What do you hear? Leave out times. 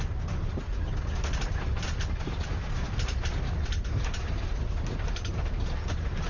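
Steady low rumble of a vehicle driving slowly over a rough dirt road, with birds calling and short high chirps scattered over it.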